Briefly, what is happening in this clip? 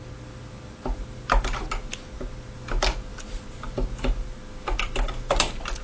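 Typing on a computer keyboard.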